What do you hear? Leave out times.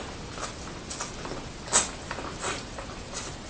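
Corn on the cob being bitten and chewed: faint, irregular wet mouth clicks and smacks.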